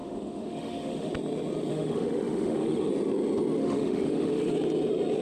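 Electric motors and gear drivetrains of 1/8-scale RC trucks whirring as they crawl through snow, growing louder over the first few seconds as one comes close, then holding steady.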